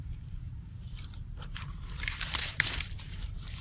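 Crackling and rustling of dry vegetation and a nylon mosquito net being handled, the crackles growing louder about two seconds in.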